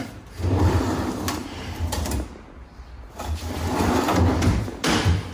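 Metal-sided kitchen drawers being pulled out and pushed shut on their runners: sliding rumbles broken by knocks, the sharpest about four and a half seconds in.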